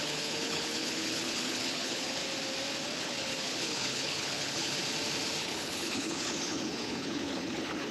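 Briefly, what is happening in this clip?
Engine of a turbo-diesel off-road drag truck heard from inside the cab.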